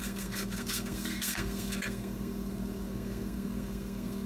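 Paintbrush dabbing and scraping in paint on a plastic plate palette, a few soft scratchy strokes in the first two seconds, then only a faint steady hum.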